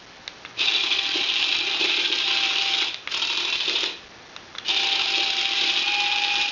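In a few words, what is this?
toy motor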